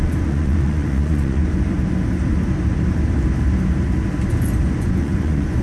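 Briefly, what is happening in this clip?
Cabin noise inside a Boeing 787-9 taxiing after landing: a steady low rumble, with a faint steady whine above it.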